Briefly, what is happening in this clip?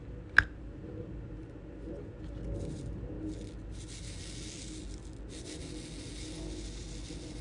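Small handling noises of craft supplies.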